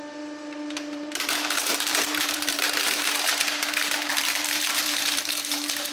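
A hydraulic press hums steadily as its ram crushes a scale-model Bugatti Veyron. The toy car's body starts cracking and splintering about a second in, a dense crunching that goes on until just before the end. The hum drops slightly in pitch near the end as the press takes the load.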